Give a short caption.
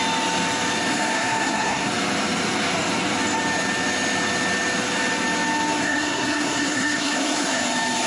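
Single-head 1325 CNC wood router running: a steady machine whine over a rushing noise, with the pitch of the whine fading in and out now and then.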